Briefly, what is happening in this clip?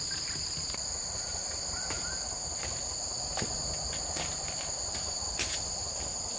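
Steady insect chorus from the forest: a continuous high-pitched buzzing at two even pitches, with a few sharp knocks at intervals.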